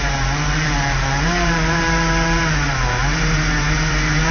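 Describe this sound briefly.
Two-stroke chainsaw running steadily while cutting pine.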